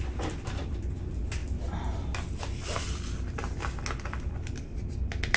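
Small resin diamond-painting drills being poured and shaken into a plastic tray, with plastic bags crinkling: a short rush of pouring about two and a half seconds in, then many small clicks as the drills settle.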